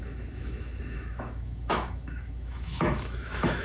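A long breaking knife cutting down through a raw beef strip loin in short strokes, quiet apart from three faint knocks about two, three and three and a half seconds in.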